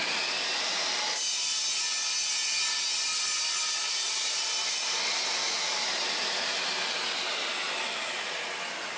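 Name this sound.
table saw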